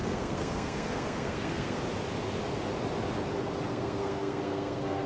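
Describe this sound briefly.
Ocean surf breaking and washing up a sand beach in a steady rush, with wind buffeting the microphone. A faint low hum runs underneath.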